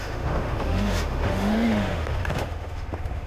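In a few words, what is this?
motorcycle engine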